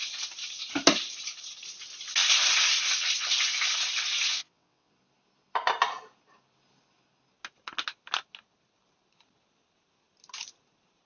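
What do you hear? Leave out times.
Breaded chicken pieces frying in hot oil in a pan.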